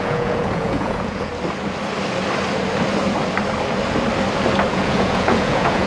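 A trolling boat's engine running at a steady hum, with wind on the microphone and water washing past the hull. A few faint clicks are heard here and there.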